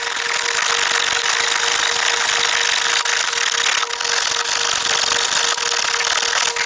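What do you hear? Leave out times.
Fine-bladed bow saw (a fret or coping-type saw) cutting through a wooden axe handle at the axe head's eye, with a rasping back-and-forth stroke sound.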